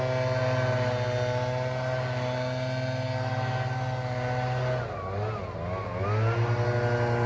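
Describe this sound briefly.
Two-stroke backpack leaf blower running at high throttle, blowing water and debris off a wet driveway.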